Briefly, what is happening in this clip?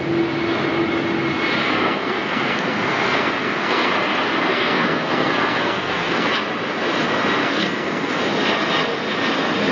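Airbus A330-300's GE CF6-80E1 turbofan engines running: a steady jet roar with a high whine.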